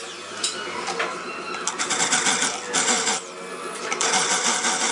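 Cordless drill running, its twist bit cutting into a metal pipe in two grinding spells, the motor speed going up and down with the trigger.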